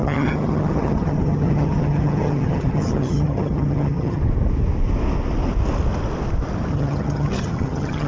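Wind buffeting the microphone in loud low rumbles over the wash of choppy river water at the bank, with a few brief clicks.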